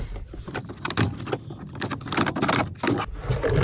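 Plastic pillar trim panel being pulled away from the pillar and off its retaining clips: several sharp snaps and clicks, the loudest a little over a second in, with plastic scraping and rustling between them.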